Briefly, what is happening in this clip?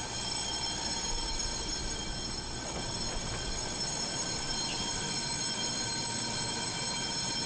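Electric passenger train at the platform, a steady high-pitched whine over a low rumble.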